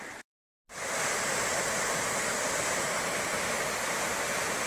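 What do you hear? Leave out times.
Waterfalls on a rocky creek rushing steadily, a continuous hiss of falling water.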